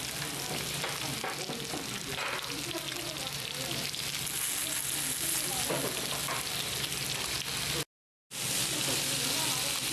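Beef tripe and vegetables sizzling on a round metal grill pan: a steady frying hiss that cuts out briefly near the end.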